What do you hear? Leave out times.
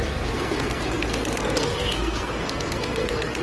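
A large flock of feral pigeons cooing together in a dense, continuous chorus, with scattered light clicks and a low rumble underneath.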